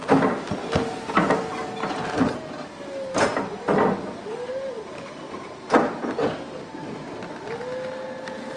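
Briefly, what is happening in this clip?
Forklift with a carton clamp attachment at work: its hydraulic pump whines in rising, falling and held tones as the clamp arms squeeze and the mast lifts and tilts. Sharp knocks and clunks come again and again from the clamp pads, mast and load.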